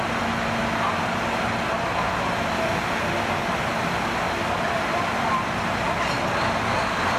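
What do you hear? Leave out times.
JR Hokkaido KiHa 183 series 'Crystal Express' diesel multiple unit pulling out along the platform, its diesel engines running under power as the cars roll past.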